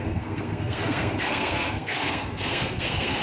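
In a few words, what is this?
impact wrench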